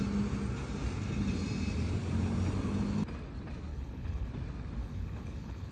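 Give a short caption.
Trams running on street track.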